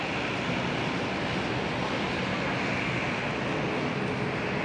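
Steady jet engine noise from an ANA Boeing 787-8 during its landing.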